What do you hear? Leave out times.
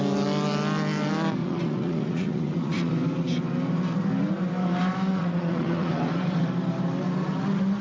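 Several racing car engines running hard at once on an ice track, their pitches rising and falling as cars pass.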